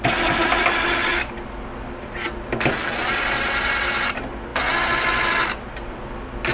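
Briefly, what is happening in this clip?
DeWalt 20V MAX cordless drill/driver running in four short bursts, backing out the screws that hold the NAS's case fan.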